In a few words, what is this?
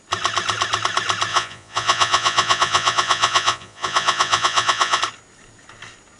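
airsoft gun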